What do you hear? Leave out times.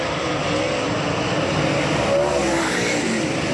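A pack of dirt late model race cars running at speed, their V8 engines making a loud, steady din.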